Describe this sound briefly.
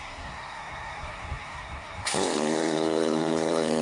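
Cison L4 model engine, a water-cooled four-stroke inline four-cylinder gasoline engine, running and being revved.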